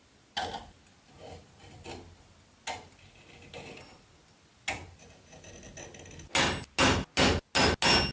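A scriber scratching marks on a metal bracket, with a few light clicks as the square is moved. From about six and a half seconds in, a quick run of ringing metallic taps, about three a second, as a hammer strikes a centre punch to mark the hole centres.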